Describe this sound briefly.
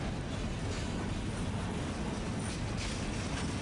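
Freight cars of a mixed freight train rolling steadily past: covered hoppers, boxcars and tank cars rumbling on the rails, with steel wheels clicking over the rail joints.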